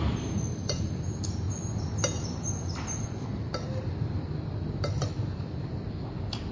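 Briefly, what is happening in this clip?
Metal spoon clinking and scraping against a glass plate as fried rice is scooped up.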